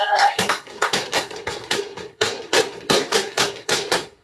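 Hands slapping on a metal baking tray and clapping, sharp strikes at about three a second. A held high-pitched note ends about half a second in.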